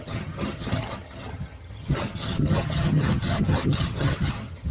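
Handsaw cutting through a branch of a felled sweet cherry tree in quick, even back-and-forth strokes, heaviest and loudest in the middle stretch.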